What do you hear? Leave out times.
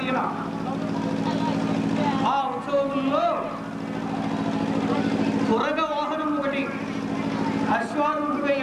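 A person's voice in short phrases, over a steady low hum that drops out briefly a couple of times.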